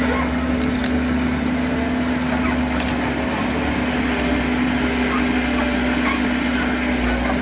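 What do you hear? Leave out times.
HSM 208F forestry forwarder's diesel engine running steadily under load as the machine drives along the track, a steady hum with a higher whine that wavers in pitch.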